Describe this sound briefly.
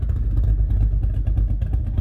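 Car engine idling with a steady low rumble, from a 1964 Chevrolet Chevelle convertible.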